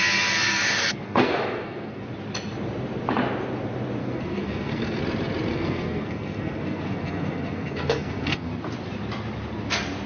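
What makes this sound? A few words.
forklift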